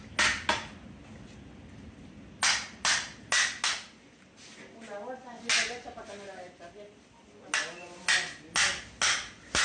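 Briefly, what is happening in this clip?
A hammer beating on the spine of a cleaver, driving the blade through a whole fish into a wooden stump chopping block to cut it into steaks. Sharp blows come in quick groups of three to five, with short pauses between.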